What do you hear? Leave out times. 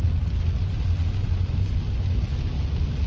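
Steady low rumble of a car being driven on a waterlogged road, heard from inside the cabin, with an even hiss of heavy rain on the windscreen.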